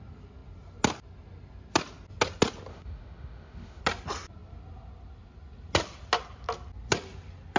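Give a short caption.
Plastic bottles being struck with a golf club and a dustpan and clattering onto brick paving: a string of sharp, irregular knocks and clacks.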